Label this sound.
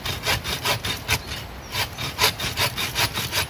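hand saw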